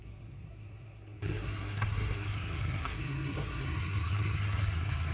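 Steady low mechanical hum with hiss, like a motor running, that steps up sharply in level about one and a half seconds in, with a few faint ticks.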